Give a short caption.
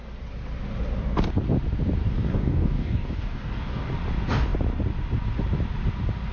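Toyota Voxy ZRR80W's 2.0-litre four-cylinder engine running, heard from inside the cabin as a steady low rumble.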